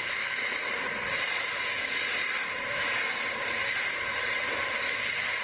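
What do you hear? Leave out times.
NASA Morpheus lander's rocket engine firing in a tethered test.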